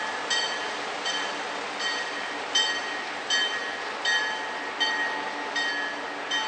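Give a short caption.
Florida East Coast diesel locomotive's air horn blowing three blasts for a grade crossing, the third held longest.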